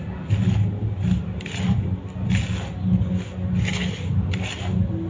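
A hand stirring and rubbing a dry mix of sorghum flour, wheat flour and sugar in a bowl: soft, repeated swishes, about one or two a second. A low hum swells and fades underneath.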